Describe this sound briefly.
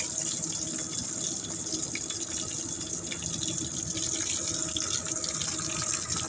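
Hot cooking oil sizzling steadily in a steel wok over a wood fire, with fine crackling as the frying pieces are turned with metal tongs.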